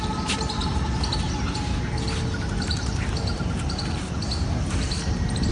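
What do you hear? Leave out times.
Small birds chirping repeatedly in short high notes over a steady low background rumble.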